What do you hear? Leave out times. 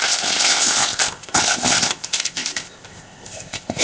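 Wrapper of a trading-card pack being torn open and crinkled in the hands.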